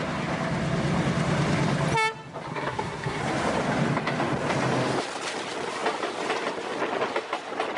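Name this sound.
train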